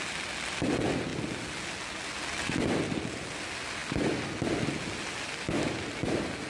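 Aerial fireworks bursting overhead: a string of about eight sharp bangs, several in close pairs, with a steady hissing crackle between them.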